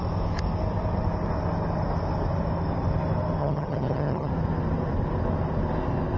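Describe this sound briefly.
Steady vehicle rumble with a low engine hum.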